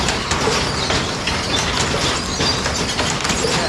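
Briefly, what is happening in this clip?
Spinning kiddie jet-ski ride running, a steady mechanical rumble and rattle from the rotating ride.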